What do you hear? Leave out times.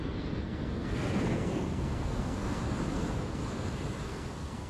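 Ocean surf breaking and washing up a sandy beach, with wind buffeting the microphone.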